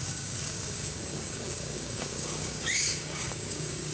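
A baby macaque gives one short, high squeal about three seconds in, over a steady low rumble.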